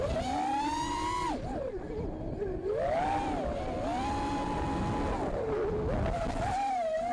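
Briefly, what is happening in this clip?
The brushless motors and propellers of an FPV racing quadcopter whining, the pitch rising and falling with each throttle change, over a low rushing noise.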